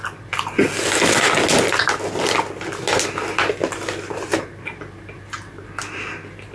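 A snack bag rustling and crinkling as a hand reaches into it, loudest between about a half and two seconds in, then popcorn crunching as it is chewed, with scattered soft crackles and clicks.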